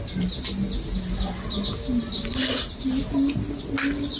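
Chickens clucking low and quietly in short repeated notes, with two sharp clicks, one a little past the middle and one near the end.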